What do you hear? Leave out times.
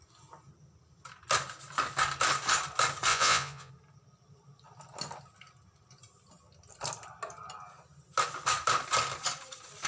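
Stainless steel dishes being scrubbed with a scouring pad.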